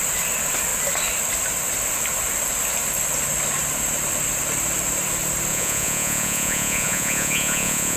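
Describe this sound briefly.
Steady high-pitched drone of forest insects.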